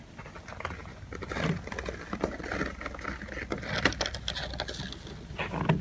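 Footsteps crunching on a thin layer of snow: an irregular run of soft crunches, with a few louder steps about 1.5, 3.5 and 5.5 seconds in.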